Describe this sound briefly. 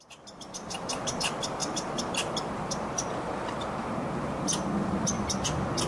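Hairy woodpecker pecking at suet in a wire cage feeder.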